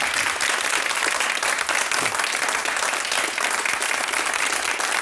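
Studio audience applauding, many people clapping steadily.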